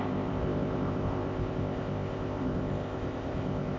Sound effects > Objects / House appliances
Steady, low hum and airflow from a working air conditioner unit. This is a demo from the full "Apartment Foley Sound Pack Vol. 1", which contains 60 core sounds and over 300 variations. Perfect for any project genre.
airconditioner, ambience, background, roomtone